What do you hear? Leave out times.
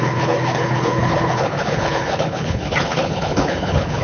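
Steady mechanical running noise with a rapid clatter.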